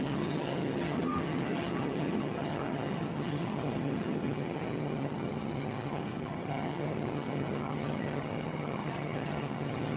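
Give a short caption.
Freightliner Class 66 diesel locomotive running past close by.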